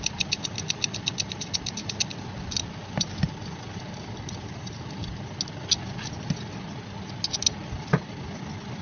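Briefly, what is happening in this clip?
Screwdriver and metal parts clicking and tapping as a stand fan motor's end cover is unscrewed and handled.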